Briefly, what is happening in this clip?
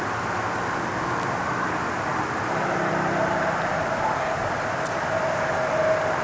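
Steady rumble of distant traffic rising from the valley below.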